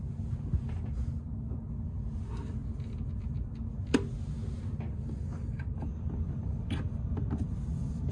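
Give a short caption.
Steady low rumble of an SBB Giruno (RABe 501) train running, heard inside the passenger coach, with several sharp clacks as a seat-back fold-down tray table is opened and handled.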